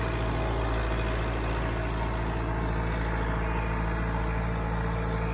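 Tractor engine running steadily with the PTO engaged, driving the fertilizer spreader's spinning discs.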